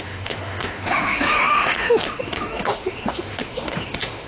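Fists smacking down into open palms in a quick, steady rhythm, about three sharp slaps a second, as two people play rock-paper-scissors. A brief voice sounds about a second in.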